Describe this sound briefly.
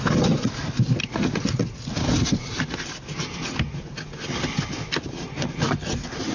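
A pleated cabin air filter being pushed and worked into its plastic housing on a Mini Cooper R56: irregular scraping and rustling of the paper pleats and plastic against the housing, with scattered clicks and knocks.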